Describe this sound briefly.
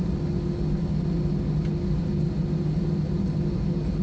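Cabin noise of an Airbus A320-family jet taxiing: the engines run as a steady low rumble with a faint steady hum above it.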